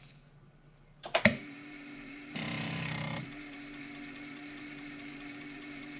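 Floppy disk drive running with a steady hum. About one and a half seconds in, the head-load mechanism pops down with a loud double click. A second later there is a short buzz, just under a second long, as the drive starts reading the disc.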